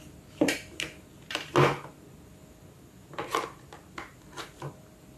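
Plastic parts of an LG mask and its filters being handled and pressed together: a scatter of short clicks and rustles, the loudest about two seconds in.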